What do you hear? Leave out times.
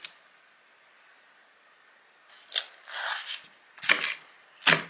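A kitchen knife cutting on a wooden cutting board. A few separate cuts go through rolled fish cakes.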